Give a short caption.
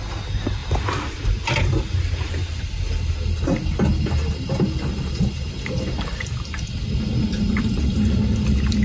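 A ladle stirring a pot of seaweed soup: liquid sloshing, with scattered light clinks of the ladle against the pot.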